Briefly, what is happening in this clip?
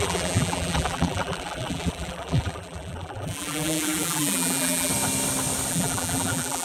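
Engine and propeller of a large radio-controlled Cessna 182 model running as it taxis, with a high steady whine.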